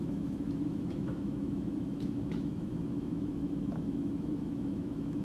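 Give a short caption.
A steady low machine hum, like room equipment or ventilation running.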